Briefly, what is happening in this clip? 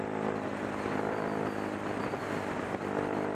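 Dual-sport motorcycle's engine running steadily while riding at a constant pace, over a steady rush of wind and road noise.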